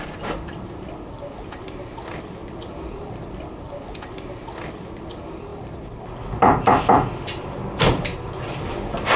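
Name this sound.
knocks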